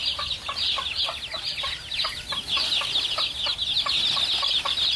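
Chickens clucking in a steady run of short clucks, over a constant chorus of high, falling peeps.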